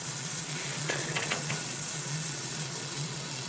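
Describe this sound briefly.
Hydrogen peroxide fizzing faintly as it decomposes over a manganese dioxide catalyst, giving off oxygen bubbles that burst at the surface.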